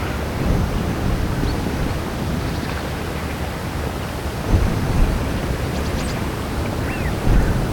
Soundscapes > Nature
Volga River
birds, field-recording, nature, river, Volga